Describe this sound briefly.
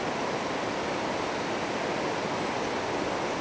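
River rapids rushing over rocks: a steady, unbroken wash of white water.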